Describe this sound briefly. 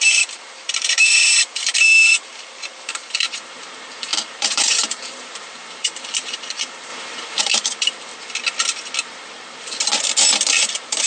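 Cordless electric screwdriver whirring in short, choppy runs, mixed with clicks and rattles of screws and metal parts.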